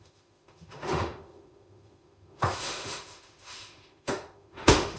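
Household handling sounds while the person is out of frame: two soft rustling swishes, then a sharp knock near the end.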